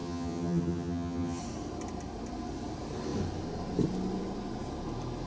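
Car cabin noise at low speed in slow traffic: a steady low engine and road hum, with a few light clicks.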